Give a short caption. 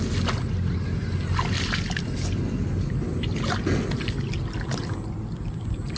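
Shallow muddy water in a flooded rice paddy sloshing and splashing as someone wades through it and gropes in the mud with bare hands.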